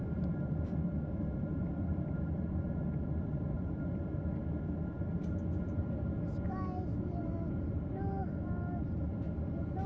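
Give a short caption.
Steady airliner cabin noise in flight: a low roar of the jet engines and airflow with a faint steady hum.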